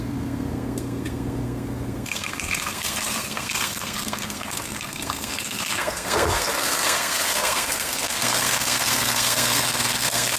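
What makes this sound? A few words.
frying food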